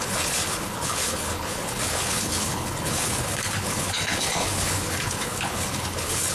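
Hands rubbing and pressing damp plaster cloth on a sculpture's surface: faint, soft brushing and scuffing, with a few louder scuffs close together about four seconds in.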